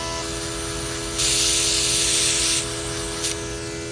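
Handheld airbrush stylus spraying eyeshadow: a hiss of air lasting about a second and a half, then a short puff near the end, over the steady hum of the airbrush compressor.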